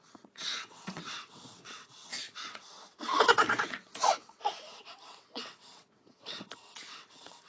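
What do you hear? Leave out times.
Rapid hissing breaths, sniffs and gasps from people sucking air through a mouth burning from extremely spicy noodles.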